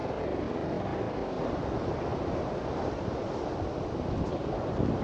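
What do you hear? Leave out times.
Wind buffeting the microphone.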